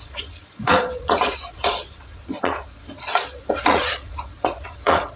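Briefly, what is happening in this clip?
Wooden spatula stirring a thick masala in a frying pan, scraping and knocking against the pan in about a dozen irregular strokes.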